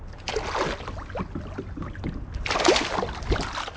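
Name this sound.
water on kayak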